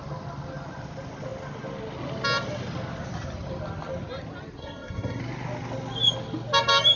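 Street traffic with a vehicle horn tooting briefly about two and a half seconds in. Near the end come several louder short sounds, with voices in the background.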